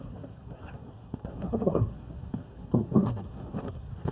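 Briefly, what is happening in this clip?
Mason's trowel working mortar and clay bricks: a series of short scrapes and knocks.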